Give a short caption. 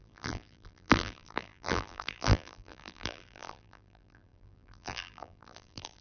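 Hands squishing, stretching and folding glossy slime, giving irregular sticky crackles and pops.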